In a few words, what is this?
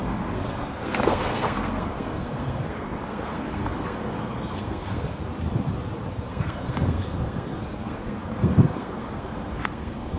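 fish splashing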